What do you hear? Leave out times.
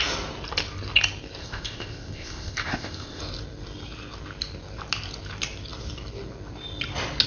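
Close-miked wet chewing and biting of spicy mutton boti curry with soaked roti.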